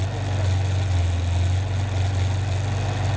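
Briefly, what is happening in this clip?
ATV engine running steadily while the quad rides a dirt trail, a close, loud low drone picked up by a camera mounted on the machine.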